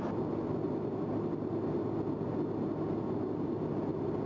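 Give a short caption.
Steady in-flight cabin noise of a CC-150T Polaris (Airbus A310-based) tanker: jet engine and airflow rumble heard from inside the aircraft.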